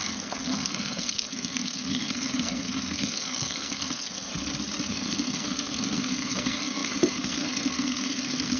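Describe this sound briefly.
A steady stream of tap water pouring and splashing into a copper pot full of water, as leafy greens are swished and rinsed by hand in it.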